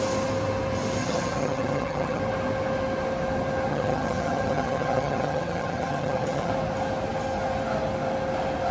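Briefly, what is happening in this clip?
Steady hum of factory machining machinery, including CNC cylindrical grinding machines for motor shafts, with a couple of held whining tones over a noisy bed.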